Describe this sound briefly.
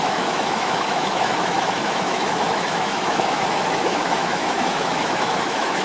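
Steady, even rush of running water from a stream.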